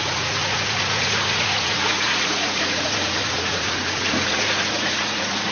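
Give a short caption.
Aquarium water bubbling and splashing from tank aeration and filters, over the steady low hum of electric air pumps.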